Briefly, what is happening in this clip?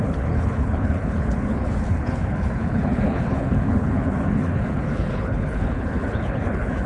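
Jet engines of a heavy Boeing freighter at high thrust.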